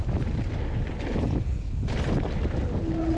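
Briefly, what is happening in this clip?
Wind buffeting a GoPro Hero 9 action camera's microphone over the rumble and rattle of a mountain bike rolling fast down a dirt forest trail.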